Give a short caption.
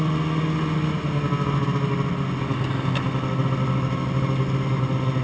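Snowmobile engine idling briefly.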